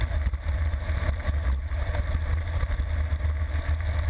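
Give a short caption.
Wind rushing over the microphone of a handlebar-mounted camera on a road bike rolling downhill at speed: a steady, loud, deep rumble with no breaks.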